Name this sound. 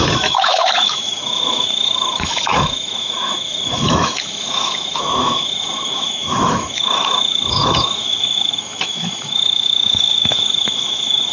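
crickets, water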